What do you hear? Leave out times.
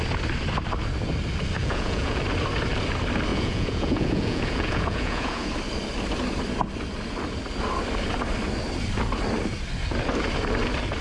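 Wind buffeting an action camera's microphone and mountain bike tyres rolling fast over a dirt and gravel trail, a steady loud rush with a few brief lulls.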